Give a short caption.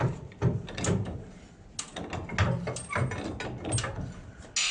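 Metal hand-tool work on a streetcar truck's brake rigging: a string of irregular clicks and knocks as a long-handled wrench is worked while a brake shoe is fitted.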